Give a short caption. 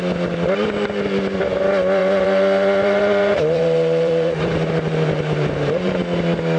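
Yamaha YZF-R6's inline-four engine through a Yoshimura full-system exhaust, accelerating and easing off through the gears in traffic. Its pitch climbs and drops back repeatedly with each shift.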